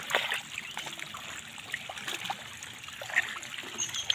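Shallow muddy water and wet mud splashing and squelching as hands grope through the mud for fish, a run of short irregular splats and trickles.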